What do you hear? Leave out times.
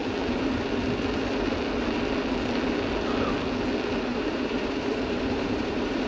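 Steady riding noise of a mountain bike on asphalt, picked up by a camera mounted on the bike: tyres and drivetrain running with a mechanical rattle.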